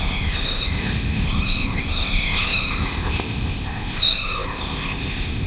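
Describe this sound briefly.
Very young tabby kitten mewing over and over.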